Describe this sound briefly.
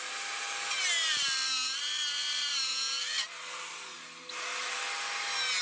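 Handheld electric router with a three-flute flush-trim bit cutting a glued-on birdseye maple top flush with the guitar body. The motor's whine wavers and drops in pitch as the bit bites into the wood, with several brief lulls between passes.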